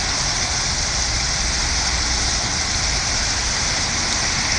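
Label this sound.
fountain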